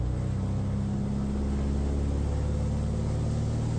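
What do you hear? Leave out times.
Republic Seabee amphibian's single pusher engine heard from inside the cockpit as the plane runs on the water.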